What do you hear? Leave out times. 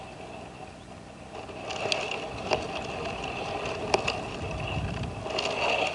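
Caged red-legged partridge call-bird calling in bouts of rapid, harsh notes.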